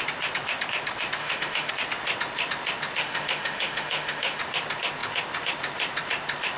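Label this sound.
scissors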